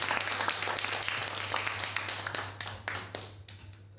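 Audience applause dying away. Steady clapping thins out after about two seconds into a few scattered last claps, and stops shortly before the end.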